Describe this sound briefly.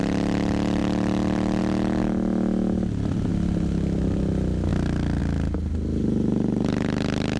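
Royal Enfield Interceptor 650's parallel-twin engine heard from the saddle while riding.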